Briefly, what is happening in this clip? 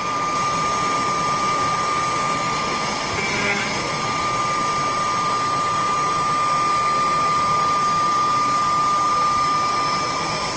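High-speed CNC router spindle running with a steady high whine while its small end mill cuts a white workpiece, with the hiss of cutting underneath.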